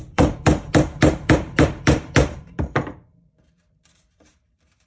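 Small claw hammer tapping a small nail into a pine wood panel, the nail held in needle-nose pliers: about eleven quick, sharp metal-on-metal taps over three seconds, then the hammering stops. A few faint ticks follow.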